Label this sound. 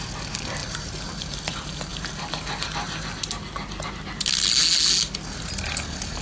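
dog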